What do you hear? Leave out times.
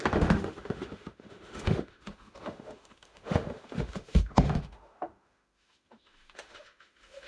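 Irregular clatter of hands working a plastic condensate pump and its drain tubing: knocks, clicks and rustles of plastic.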